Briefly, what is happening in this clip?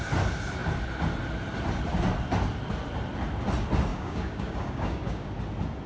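Chuo Line rapid train, an E233 series electric multiple unit, pulling out along the platform, its wheels clacking over rail joints in an even repeating rhythm over a steady rumble.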